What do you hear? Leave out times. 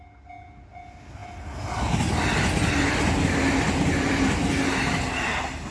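Japanese railway level-crossing warning bell ringing with a fast, steady, repeating ding.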